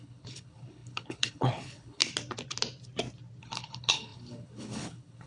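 Close mouth sounds of a person eating ice cream: irregular wet smacks and clicks of chewing and tasting, over a faint steady low hum.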